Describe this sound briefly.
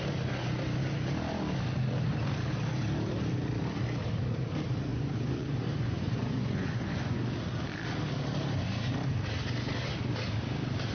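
Engines of motocross sidecar outfits racing past one after another on a dirt track, blending into one continuous, steady drone.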